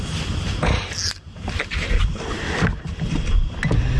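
Low rumbling wind noise on the microphone, with several sharp knocks and clicks of fishing gear being handled on a boat, and a low steady hum that starts near the end.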